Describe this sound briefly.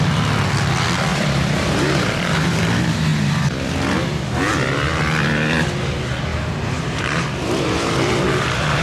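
Several motocross dirt bike engines racing on a track, their pitch rising and falling over and over as the riders open and close the throttle. The engines overlap, with no pauses.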